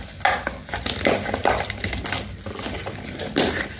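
Plastic shrink-wrap crinkling and crackling as it is peeled by hand off a cardboard product box, in irregular sharp crackles, the loudest one near the end.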